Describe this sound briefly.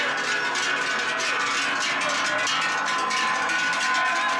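Many large cowbells on a herd of cows walking past, clanging and ringing together continuously as the cows walk.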